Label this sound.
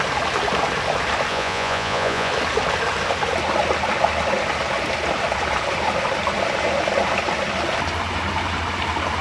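stream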